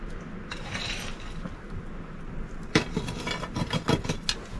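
Metal spatula scraping and clinking against a pan set into a clay stove: a brief scrape about a second in, then several sharp knocks and scrapes from about three seconds in.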